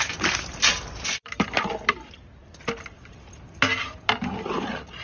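Scattered metallic clinks and knocks of aluminium cookware: a large basin knocking against the rim of a big cooking pot as it is tipped out, with a metal ladle in the pot.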